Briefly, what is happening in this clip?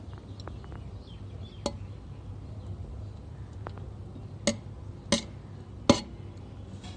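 A metal ladle stirring a large metal pot of poha: light scraping and ticking.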